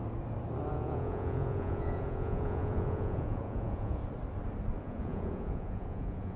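Wind buffeting a rider's microphone on a moving motorcycle, a steady low rumble with the engine's drone faintly underneath.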